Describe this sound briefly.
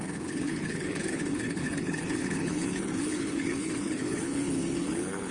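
Several Suzuki RGS VX two-stroke underbone motorcycles running and revving together as they pull away one after another. Their engine notes overlap, each rising and falling in pitch.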